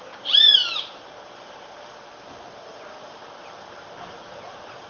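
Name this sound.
hawk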